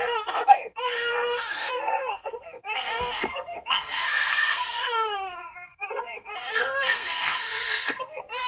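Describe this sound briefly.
Infant crying in a long run of repeated wails with short breaths between them, some of the cries quavering.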